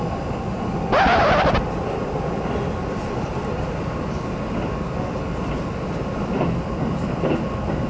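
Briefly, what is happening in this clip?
Keihan electric train running, heard from inside the passenger car: a steady running noise.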